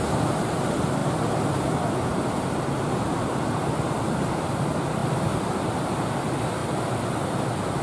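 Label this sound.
surf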